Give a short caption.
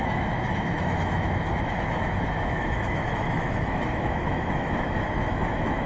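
Double-stack intermodal freight train rolling past.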